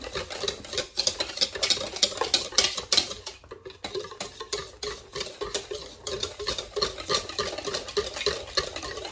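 Wire whisk beating a milk, egg, flour and sugar custard mixture in a plastic mixing bowl: rapid, uneven clicking and swishing strokes, with a brief lull about three and a half seconds in.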